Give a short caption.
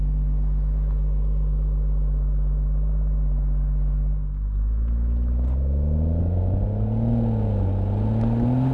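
BMW M140i's B58 3.0-litre turbocharged straight-six heard at the exhaust.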